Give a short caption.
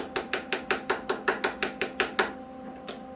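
A small hammer tapping on a thick-walled steel pipe held in a bench vise: two sharp knocks.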